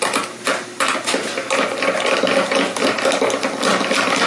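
Ball-end hex driver unscrewing the small screws that hold the ring burr of a LIDO hand coffee grinder, giving a run of small, irregular clicks and ticks.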